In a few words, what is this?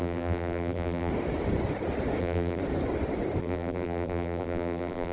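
surf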